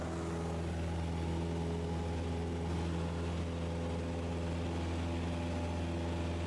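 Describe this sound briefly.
Cessna 172's piston engine and propeller at takeoff power, a loud steady drone heard from inside the cabin through the takeoff roll and liftoff.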